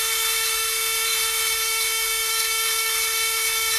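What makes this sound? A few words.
rotary tool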